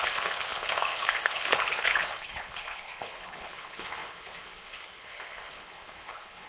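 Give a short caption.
Raw jackfruit pieces deep-frying in hot oil in a steel kadhai.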